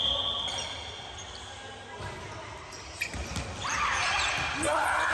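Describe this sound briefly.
Volleyball play in a large gym hall: the ball is struck and bounces on the wooden floor again and again. Players' raised voices and calls come in several bursts, ringing in the hall.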